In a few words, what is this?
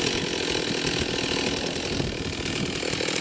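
chainsaw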